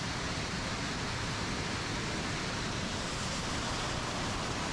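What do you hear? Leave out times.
Water cascading over rocks in a forest stream near a waterfall: a loud, steady rushing.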